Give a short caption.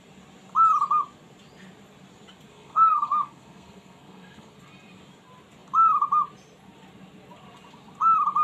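Zebra dove (perkutut) cooing.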